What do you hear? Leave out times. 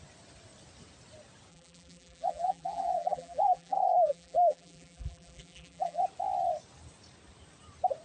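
Spotted dove cooing.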